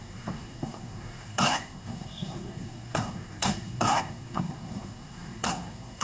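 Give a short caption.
Steel spoon scraping and knocking against a nonstick pan while stirring grated carrot frying in ghee.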